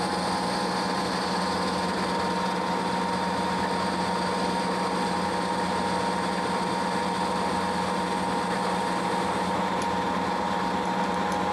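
Lathe running at a steady speed while turning a nylon bar, a steady motor hum with a whine over it.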